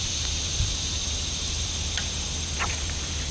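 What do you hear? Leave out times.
Cicadas buzzing steadily in the trees, with a few sharp clicks over it.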